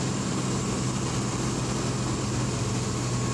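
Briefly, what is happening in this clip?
Dornier Do 27's piston engine and propeller heard from inside the cockpit, a steady loud drone.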